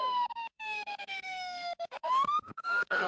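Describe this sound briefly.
Police car siren on a slow wail.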